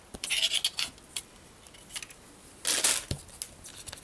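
Plastic model-kit sprues being handled against their clear plastic bag and paper instruction sheet: a short burst of rustling and clicking about half a second in, then a louder rustle about three seconds in.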